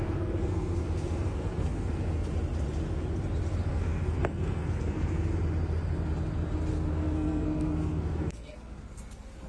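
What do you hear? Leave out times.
Inside a moving bus at highway speed: steady engine drone and road rumble.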